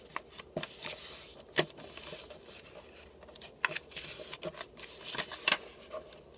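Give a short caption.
A sheet of paper being folded and creased by hand on a hard tabletop: irregular crinkles, short taps and rubbing strokes as the folds are pressed flat.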